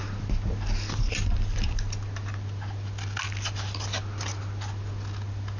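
Paper and card being handled on a craft table: light rustling and crackling, with two sharper clicks, one about a second in and one about three seconds in. A steady low hum runs underneath.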